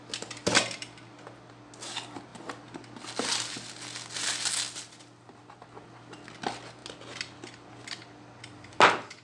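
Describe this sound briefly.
A small cardboard parcel is opened by hand with a snap-off utility knife: scattered clicks, blade scrapes and tape tearing.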